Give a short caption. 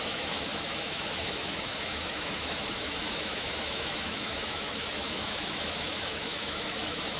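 Steady rushing noise of a waterfall, a loud, even wash of falling water with no breaks.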